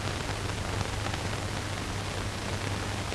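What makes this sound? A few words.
film hiss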